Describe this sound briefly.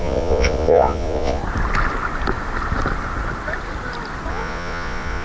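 Muffled water sounds through an action camera's waterproof case while it is held underwater.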